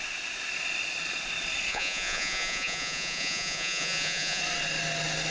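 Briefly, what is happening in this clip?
Motorboat running at speed, a steady engine whine over rushing water and wind.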